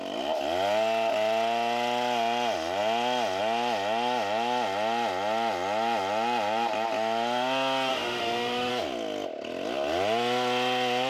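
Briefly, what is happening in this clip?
Stihl 070 two-stroke chainsaw cutting into a large tree trunk under load.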